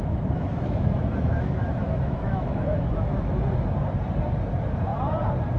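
Floodwater rushing along a street, a steady dense rumble, with auto-rickshaw engines running through the water and people's voices calling over it, most clearly about four and a half seconds in.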